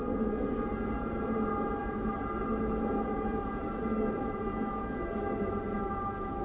The 'Ear of Dionysius', an ancient artifical cave in Siracusa, Sicily: doves, ambience, siren sounds from the town.
TASCAM DR-2d, internal mics